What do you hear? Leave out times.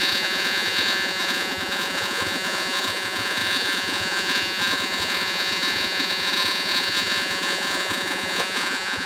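Benchtop pillar drill motor running steadily at speed while a pilot hole is drilled into a softwood block.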